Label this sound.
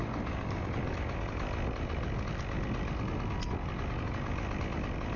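chainsaw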